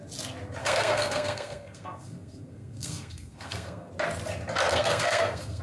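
Gloved hands scraping and gathering shredded red cabbage on a plastic tray, in a few uneven rustling scrapes, over a low steady hum.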